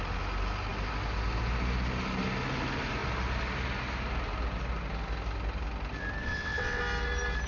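Radio-controlled model dump truck with a steady diesel-engine running sound, and a horn sounding once for about a second and a half near the end.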